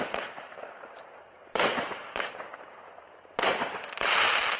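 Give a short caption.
A 12-shot consumer firework cake firing.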